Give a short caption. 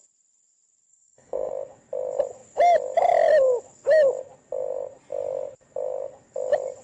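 Mixed calls of spotted doves, red collared doves and zebra doves: phrases of short cooing notes in groups, broken by brief silences.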